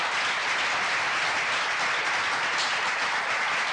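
Lecture-hall audience applauding: steady clapping from many hands.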